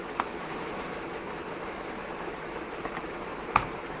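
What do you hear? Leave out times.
Steady room hiss with two sharp taps of cardboard craft pieces being handled on a tabletop.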